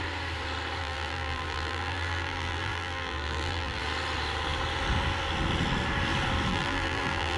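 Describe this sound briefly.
John Deere farm tractor's diesel engine running steadily under load while it pulls a disc harrow through tilled soil, growing steadily louder as it comes closer.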